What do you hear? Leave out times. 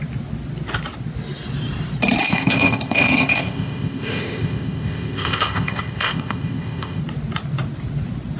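Rapid clicking and clinking of makeup tools being handled, hard plastic and metal tapping together.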